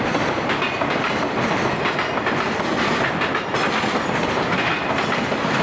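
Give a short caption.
Freight train hauled by an EF210 electric locomotive passing close by.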